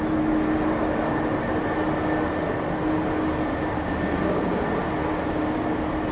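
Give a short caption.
Boeing 767-200's twin turbofan engines running at low taxi thrust as the jet turns onto the runway to line up. It is a steady jet rumble with a held hum and a faint higher whine over it.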